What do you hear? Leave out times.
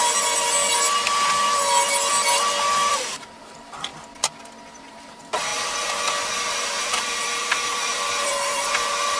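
Table saw running with a steady whine while cutting MDF.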